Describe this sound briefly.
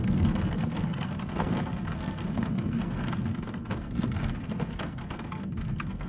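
Heavy rain pouring down steadily, a dense patter of countless drops striking close by.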